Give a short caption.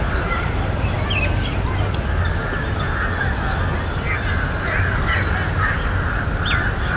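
Birds calling and chirping, with many short sharp calls, some falling in pitch, over a steady high chatter and a constant low background rumble.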